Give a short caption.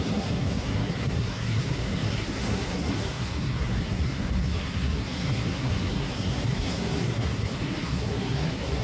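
Surf breaking on a sandy beach, a steady wash with wind buffeting the microphone as a continuous low rumble.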